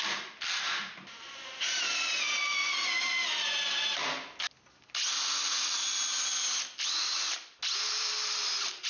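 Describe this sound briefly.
Cordless drill-driver drilling pilot holes and driving screws into hardwood, in about ten short bursts. The motor whine rises at each start and in the longer runs sinks in pitch as it takes the load.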